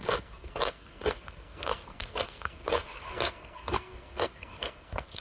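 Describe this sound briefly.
Close-up chewing of raw seafood and fresh vegetables.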